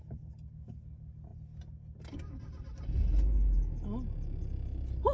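1996 Mazda MX-5 Miata (NA) inline-four engine running heard from inside the cabin, a low steady rumble that swells about two and a half seconds in as the car pulls away under load.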